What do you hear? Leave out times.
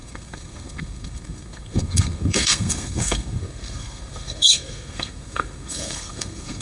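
Hand-built plastisol injector being handled on a workbench.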